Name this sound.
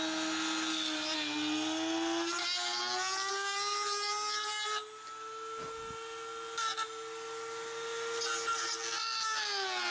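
rotary tool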